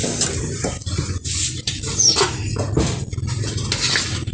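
Scraping, clicking and knocking as margarine is scooped from a plastic tub into a plastic mixing bowl, with a sharper knock about three seconds in. A short high squeak comes about two seconds in.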